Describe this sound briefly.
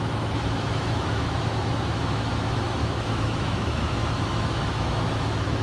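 Single-engine piston airplane's engine and propeller droning steadily, heard inside the cockpit, at low approach power on final with flaps down.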